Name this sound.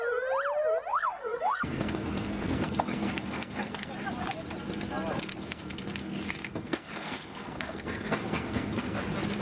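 siren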